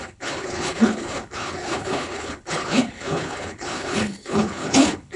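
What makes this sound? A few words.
servo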